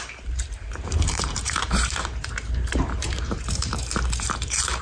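Small dog crunching and chewing crisp, low-temperature-dried sweet pumpkin treats: faint, irregular little crunches.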